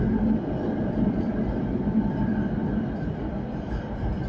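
Tram in motion, heard from inside the passenger car: a steady rumble of the wheels on the rails.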